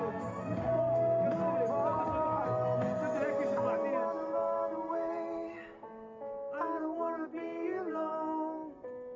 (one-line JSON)
{"title": ":jaramanah: :ameer no promises: - thirtyone", "date": "2008-10-31 10:31:00", "latitude": "33.49", "longitude": "36.33", "altitude": "676", "timezone": "Asia/Damascus"}